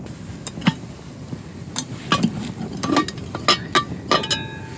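Cooking utensils and kitchenware clinking and knocking, about seven sharp separate strikes. The last one, near the end, rings briefly.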